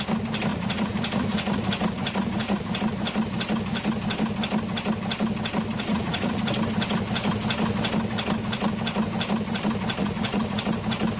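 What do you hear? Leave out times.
Vertical marine steam engine running steadily, its rods, crossheads and valve gear making a fast, even mechanical clatter.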